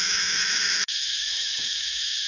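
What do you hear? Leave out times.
Cicadas singing in a continuous, shrill, high-pitched drone.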